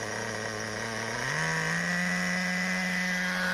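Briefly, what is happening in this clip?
The small nitro engine of a radio-controlled buggy running continuously, its pitch holding steady between throttle changes and dipping several times as the throttle is eased off and opened again.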